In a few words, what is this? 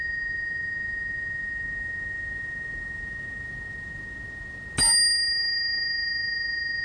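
bell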